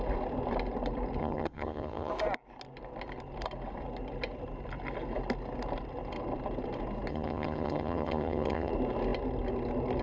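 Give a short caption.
Mountain bike rolling fast over a rough dirt singletrack: a steady rush of tyre and wind noise with constant clattering and rattling from the bike.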